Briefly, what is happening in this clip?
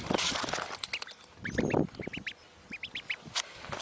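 Duckling peeping in quick runs of short, high, rising calls, over rushing wind on the microphone and footsteps.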